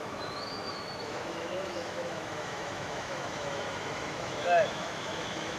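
Outdoor background: a steady hum of distant traffic with faint far-off voices, a faint high chirp about half a second in, and one brief louder call with a bending pitch near the end.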